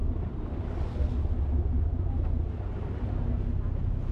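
Wind buffeting the microphone on a moving boat, over the steady drone of its engine and the wash of sea water.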